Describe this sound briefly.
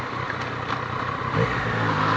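Motorcycle ride heard through the bike's camera.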